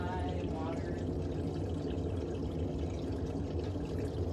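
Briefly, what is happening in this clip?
Portable mini glass furnace's burner flame running steadily.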